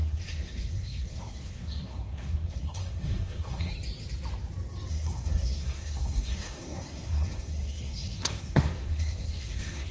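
A shot from a traditional bow: near the end, the string is loosed with a sharp crack, and a second crack follows a fraction of a second later.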